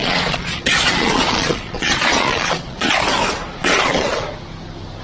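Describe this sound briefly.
Loose, high-slump ready-mix concrete, made fluid with a high-range water reducer, sliding and sloshing down a mixer truck's chute in repeated irregular surges. Under the surges is the steady low hum of the running truck.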